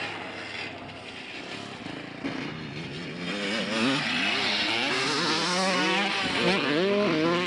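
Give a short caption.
Motocross bikes riding past on a dirt track, their engines revving up and down through the throttle and gear changes.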